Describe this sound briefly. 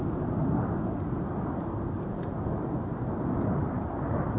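A-10 Thunderbolt II jets' General Electric TF34 turbofan engines: a steady jet rumble.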